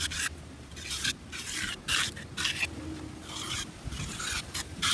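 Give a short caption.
Hand float and trowel scraping and rubbing over the top of a freshly poured concrete retaining wall during final finishing, the concrete still a little wet.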